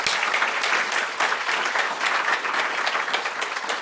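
Audience applauding, with a couple of louder single claps at the start; the applause thins out near the end.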